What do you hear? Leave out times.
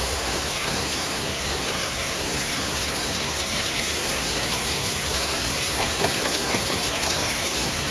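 Heavy rain pouring down on a street and pavement, a steady hiss of falling water.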